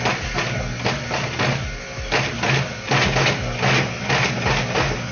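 Industrial sewing machine stitching the side seam of a fabric handbag: needle strokes come in a quick run of short bursts, about two to three a second, over the steady hum of its motor.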